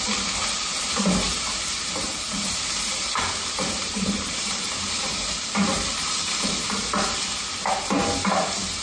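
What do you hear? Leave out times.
Sliced onion frying in hot oil in a skillet: a steady sizzle.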